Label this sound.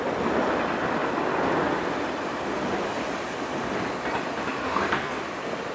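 freight train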